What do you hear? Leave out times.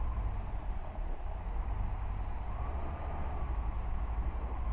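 Ikarus C42 microlight's engine and propeller droning steadily with airflow noise during the final approach and landing.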